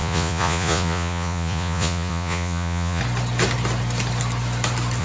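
Knife slitting the packing tape on a cardboard shipping box and the flaps being worked open: scattered faint scratches and clicks of tape and cardboard.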